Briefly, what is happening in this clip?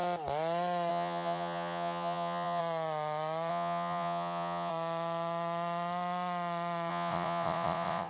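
Ported Husqvarna 266XP two-stroke chainsaw cutting through a log at full throttle.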